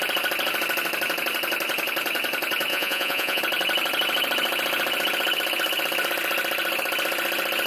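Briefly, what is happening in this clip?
PM Research Solar Engine #3, a flame-licker vacuum engine, running steadily on its spirit burner's flame with a fast, even mechanical clatter. The burner is set where the engine runs well, and the beat holds steady throughout.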